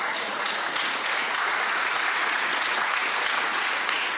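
Live audience applauding, a dense steady patter of many hands clapping that swells just after the start.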